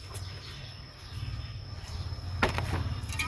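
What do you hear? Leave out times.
A gardener's handling sounds.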